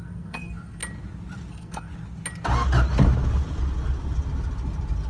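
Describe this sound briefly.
A few light clicks.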